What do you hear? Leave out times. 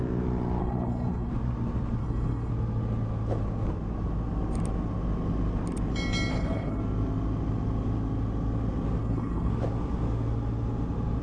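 BMW R1200GS boxer-twin engine running steadily at highway cruising speed, with wind and road noise on the bike.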